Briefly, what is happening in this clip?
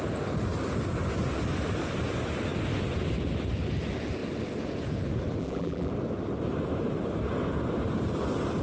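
Steady wind noise buffeting the microphone over the wash of surf on the beach.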